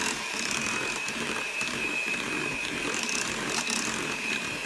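Electric hand mixer running steadily, its twin wire beaters whisking through cake batter that has thickened, with a constant high motor whine.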